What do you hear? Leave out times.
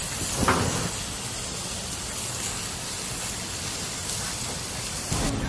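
Food being stir-fried in a wok over a high gas flame: a steady sizzling hiss.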